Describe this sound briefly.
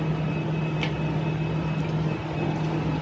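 A steady low machine hum with a faint high whine over it, broken by a few sharp clicks and clinks.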